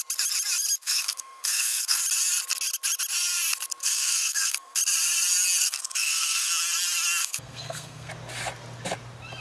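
Sped-up sound of an electric drill with a Forstner bit boring holes through a wooden board, played fast so that it comes out as a high, buzzy whine with short breaks between holes. About seven and a half seconds in, it gives way to a low hum with a few light clicks.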